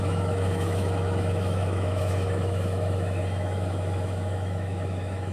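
Kubota DC-60 rice combine harvester's diesel engine running steadily as the machine drives away, a steady low hum growing slightly fainter. It cuts off suddenly near the end.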